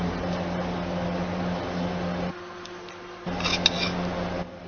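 Steady mechanical hum of a rolled ice cream machine's refrigerated cold plate, with a few sharp metal spatula clicks and scrapes about three and a half to four seconds in. The hum cuts out for about a second midway and drops lower near the end.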